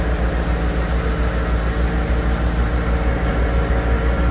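A large engine idling steadily: a low, even rumble with a constant hum above it.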